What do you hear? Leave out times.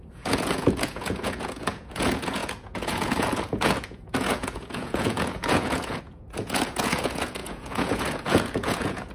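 Plastic grocery bags and crinkly snack packets rustling and crackling in irregular bursts as they are handled and packed into a plastic basket.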